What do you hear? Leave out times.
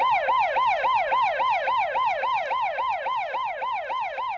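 Police siren.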